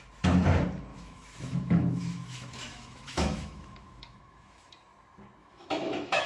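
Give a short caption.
Several separate sharp knocks and clatters of kitchen utensils being handled around a pressure cooker and a steel ladle.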